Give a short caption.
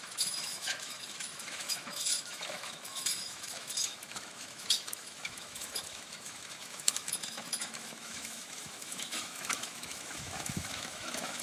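Team of two draft horses pulling a steel disc harrow through plowed soil: hooves on soft ground, harness and chains clinking, and the discs rattling and scraping through the clods. It grows louder as the team comes closer.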